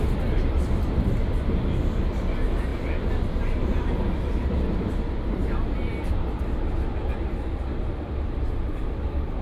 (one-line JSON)
{"title": "Theresienwiese, 慕尼黑德國 - U bahn", "date": "2014-05-06 21:25:00", "description": "Line U5, from Hauptbahnhof station to Theresienwiese station", "latitude": "48.14", "longitude": "11.55", "altitude": "524", "timezone": "Europe/Berlin"}